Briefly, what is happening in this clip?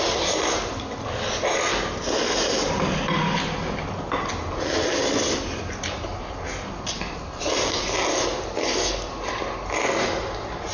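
Chopsticks and spoons clinking and scraping against bowls during fast eating of instant noodles.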